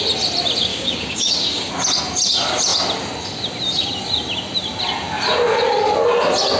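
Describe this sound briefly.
Small birds chirping and twittering in the open air.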